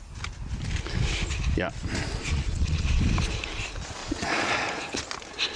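Footsteps and camera handling noise, with a low, uneven rumble of wind on the microphone.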